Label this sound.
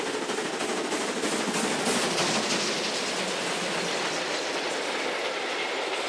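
train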